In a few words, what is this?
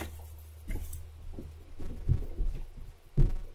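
person moving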